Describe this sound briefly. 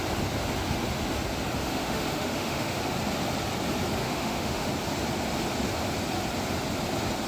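River water running fast and steadily over a cascade.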